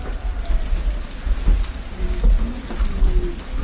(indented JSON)
{
  "title": "graveled ocean, veranda, Nanzenji, Kyoto - rain, steps",
  "date": "2014-11-02 11:21:00",
  "latitude": "35.01",
  "longitude": "135.79",
  "altitude": "74",
  "timezone": "Asia/Tokyo"
}